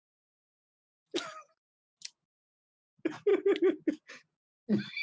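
A person laughing: a quick run of short, pitched bursts of laughter, then more laughter rising in pitch near the end, after a breath about a second in.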